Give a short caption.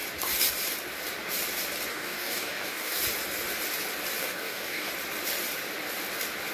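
Thin clear plastic bag crinkling and rustling as it is pulled and handled.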